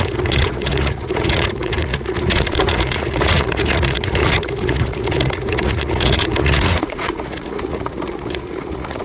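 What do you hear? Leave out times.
Motor vehicle engine running steadily at low speed, with wind buffeting the microphone.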